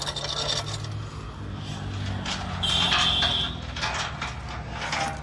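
Heavy iron chain clinking and rattling as it is handled around a log slung for lifting, with a brief high metallic ring about three seconds in. A tractor engine idles steadily underneath.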